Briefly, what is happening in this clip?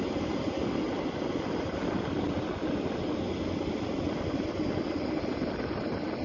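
Caterpillar hydraulic excavator's diesel engine running steadily under load as the machine digs and lifts a bucket of soil.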